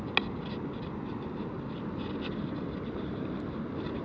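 Steady rush of fast-flowing river water, with a light click about half a second in.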